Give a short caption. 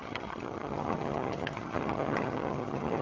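Mountain bike descending a rocky dirt trail: wind rushing over the camera microphone, with tyre crunch and scattered clicks and rattles from the bike over rough ground.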